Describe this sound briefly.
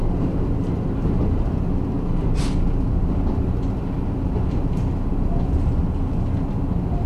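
The KiHa 54 diesel railcar's engine running with a steady low drone, heard from inside the passenger cabin, with a few sharp clicks.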